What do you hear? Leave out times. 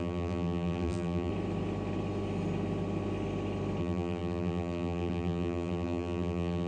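Shindaiwa DGW280DMII diesel engine welder-generator running steadily, with an even, unchanging engine note.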